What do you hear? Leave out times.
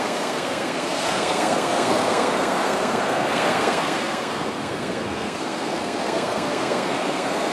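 Gulf of Mexico surf breaking and washing up a sandy beach.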